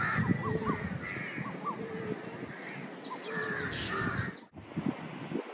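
Crows cawing, with other birds calling in quick, high chirps; the sound cuts off abruptly about four and a half seconds in.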